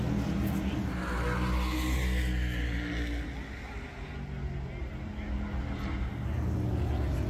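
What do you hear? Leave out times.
V8 race car engines running on pit road, a steady low rumble.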